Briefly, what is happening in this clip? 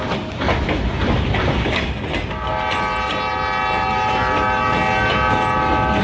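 Freight train's hopper cars rolling past, wheels clacking over the rail joints, with two long blasts of a locomotive horn.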